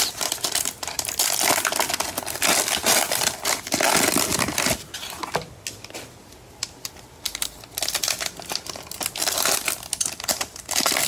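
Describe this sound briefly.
Plastic cello-pack wrapper of basketball trading cards crinkling and being torn open.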